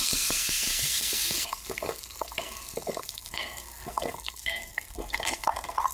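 Clear carbonated cider poured into a glass mug over ice, fizzing and crackling, stops about one and a half seconds in. Then come scattered gulps and swallows as it is drunk from the mug, a few of them louder near the end.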